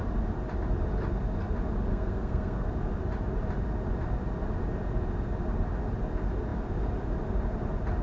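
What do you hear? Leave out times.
Steady low rumble of a cargo ship under way at sea, with a few faint steady hum tones running through it.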